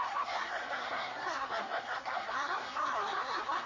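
Many voices laughing and chattering together in a steady mass, like a crowd laugh track.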